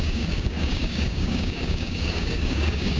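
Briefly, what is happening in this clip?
Historic steam-hauled train running along the track, with a steady low rumble, heard from beside the locomotive with wind buffeting the microphone.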